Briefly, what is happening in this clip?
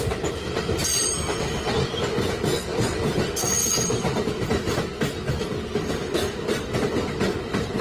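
Kawasaki R211A subway car running on the track.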